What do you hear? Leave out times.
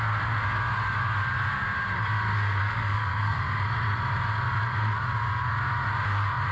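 360 sprint car's V8 engine running hard at racing speed, heard from the onboard camera in the cockpit.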